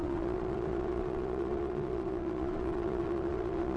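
Brushless motors and propellers of the OFM Swift TR260 tilt-rotor racing quadcopter, on a 4S battery, in fast low flight: a loud steady whine holding near one pitch and dipping slightly now and then, over a rough rushing noise.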